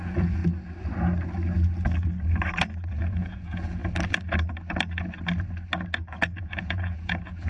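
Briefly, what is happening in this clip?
Wooden Pati Català catamaran sailing through choppy water: water rushing and slapping against the hull with many sharp knocks and splashes, over a steady rumble of wind on the microphone.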